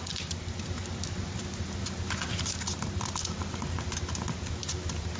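Sheet of printer paper being folded and creased flat by hand: faint, scattered rustles and small ticks of fingers pressing and sliding on the paper, busier near the end, over a steady low hum.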